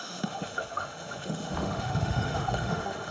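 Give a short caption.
Scuba diver breathing through a regulator underwater.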